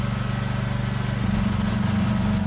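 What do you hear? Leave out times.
Air spray gun hissing as paint is sprayed: a few short pulls of the trigger.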